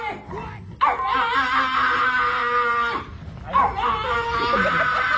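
Pug howling with its head raised: two long howls, each wavering at the start, with a short break between them about three seconds in.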